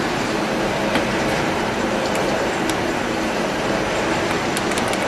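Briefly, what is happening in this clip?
Factory machinery running with a steady noise and a few faint hum tones, with scattered light clicks.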